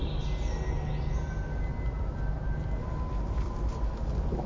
from/behind window, Mladinska, Maribor, Slovenia - tinwhistler and pigeons